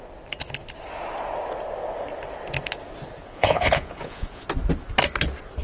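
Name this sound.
rifle bolt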